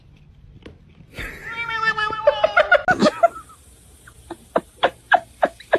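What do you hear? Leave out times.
A cat's drawn-out meow.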